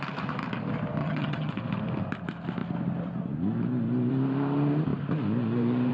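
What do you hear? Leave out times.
Rally car engine under hard acceleration.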